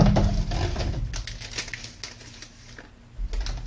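Rustling and small, quick clicks of a packet of biscuit sticks being handled with gloved hands, busiest in the first second, with another short flurry about three and a half seconds in.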